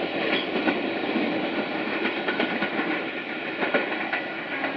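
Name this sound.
passenger train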